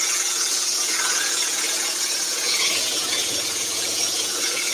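Scroll saw running steadily, its reciprocating blade cutting slowly through a wooden board.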